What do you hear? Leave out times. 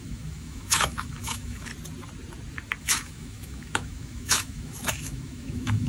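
Slime being mixed and stretched by hand, giving scattered sharp sticky clicks and pops.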